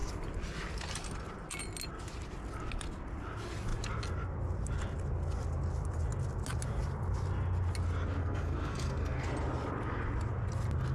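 Metal climbing gear (cams and carabiners) clinking and jingling in irregular clicks, with scraping against granite as the climber works up the crack, over a steady low rumble.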